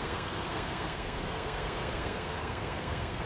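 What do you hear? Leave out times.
Steady, loud outdoor rushing noise.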